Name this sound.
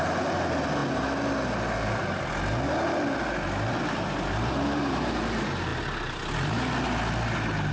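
4WD engine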